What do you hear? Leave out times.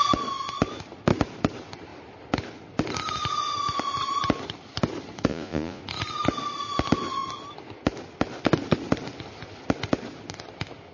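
Fireworks display.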